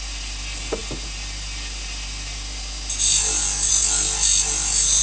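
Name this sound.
buffing wheel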